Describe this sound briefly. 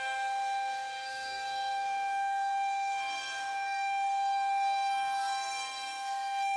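Federal Signal 2001-SRNB electromechanical warning siren sounding its steady alert signal, one unwavering pitch with harmonics above it. The horn rotates, so the loudness swells and dips slightly.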